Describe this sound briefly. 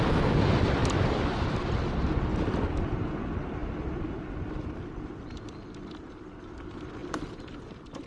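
Wind buffeting the microphone, with road rush from an electric scooter riding fast on asphalt.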